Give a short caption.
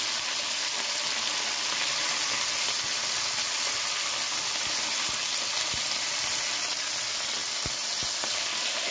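Tilapia frying in shallow hot oil in a pan: a steady sizzle with scattered small crackles and pops.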